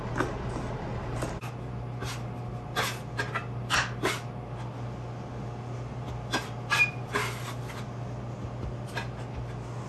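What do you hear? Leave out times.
Metal bench scraper knocking and scraping on a granite countertop while shortcake dough is cut, stacked and patted by hand: scattered sharp clicks and taps, about fifteen in all, over a faint low hum.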